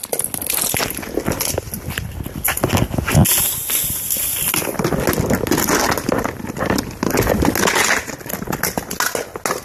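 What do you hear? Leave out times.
Hard-shell helmets being kicked and trampled on stone paving: irregular clattering knocks and scrapes as they hit and skid across the stones, with scuffing footsteps between.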